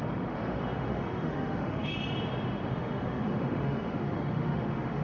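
Steady city road traffic noise, with a brief high squeal about two seconds in.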